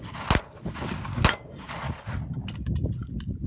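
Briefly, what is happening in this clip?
Handgun fired in a timed string: about two dozen sharp shots, many in quick pairs and runs.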